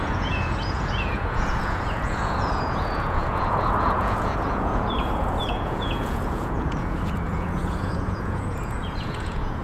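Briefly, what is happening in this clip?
Outdoor ambience of birds chirping and calling, many short calls throughout, over a steady background hiss.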